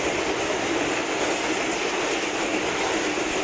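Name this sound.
passing train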